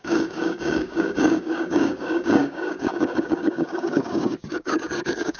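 Double-edged Japanese pull saw (ryoba) cutting spruce in a steady run of quick, short strokes, sawing off the waste at the shoulder of a hand-cut finger joint.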